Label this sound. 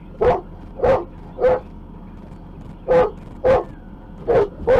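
dog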